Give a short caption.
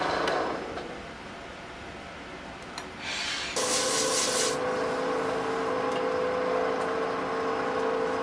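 Small wood lathe running with a steady motor whine while a hand-held turning tool scrapes the spinning wooden mallet.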